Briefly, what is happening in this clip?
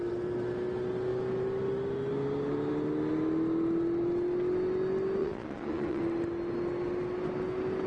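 Yamaha Fazer's inline-four engine running under way, heard from the rider's seat over a steady rush of wind.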